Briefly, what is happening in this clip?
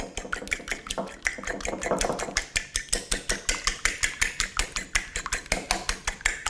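A metal fork beating eggs and milk in a ceramic bowl.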